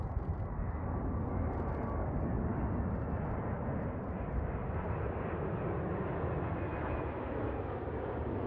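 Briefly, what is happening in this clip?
Boeing 787-9 on final approach with its landing gear down, its Rolls-Royce Trent 1000 engines giving a steady, loud jet rush. Faint whining tones slide slowly lower in pitch as it passes close.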